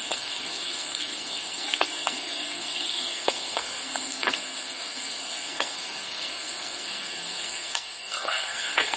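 Steady high-pitched drone of insects, with about ten sharp clicks and taps of a spoon and a sauce bottle against small bowls, the loudest near the end.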